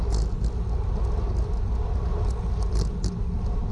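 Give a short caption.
Wind buffeting a bicycle-mounted GoPro at racing speed: a loud, steady low rumble mixed with road noise, and frequent sharp clicks and small rattles from the bike.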